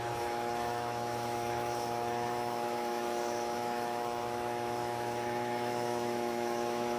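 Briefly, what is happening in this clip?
Stihl BG55 handheld leaf blower's two-stroke engine running at a steady speed, with an even rush of air from the nozzle.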